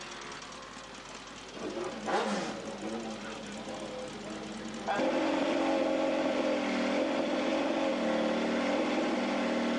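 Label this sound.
motorcycle engine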